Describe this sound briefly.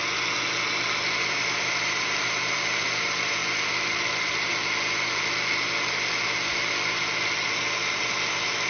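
Countertop blender running steadily, grinding a roasted-tomato and chile salsa.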